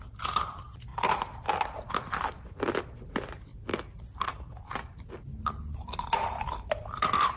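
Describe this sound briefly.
Mouth biting and chewing dry chunks of Turkistan white edible clay.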